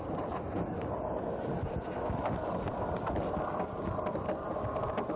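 Wind buffeting the microphone and water rushing along the hull of a MOD70 racing trimaran under sail, with many sharp clicks from a deck winch being ground by the crew.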